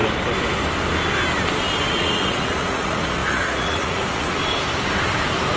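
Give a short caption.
Steady background hum of road traffic with scattered, indistinct voices of people nearby.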